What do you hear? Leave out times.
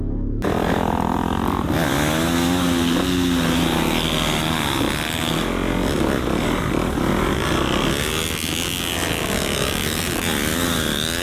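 Dirt bike engine ridden hard on a muddy trail, revving up and down so that its pitch rises and falls again and again.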